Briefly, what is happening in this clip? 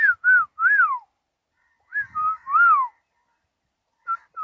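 Ring-necked parakeet whistling: clear whistled notes that swoop up and down, in four short phrases with pauses between them.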